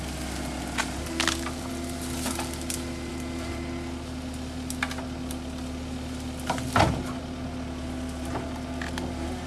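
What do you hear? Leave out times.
Cat 277D compact track loader's diesel engine running steadily while it pushes through logs and brush.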